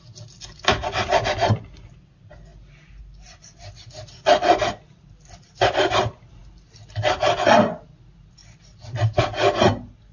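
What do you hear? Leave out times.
Chef's knife slicing cooked chicken breast into cubes on a wooden cutting board: about seven short cuts, each a brief scrape of the blade through the meat and onto the board.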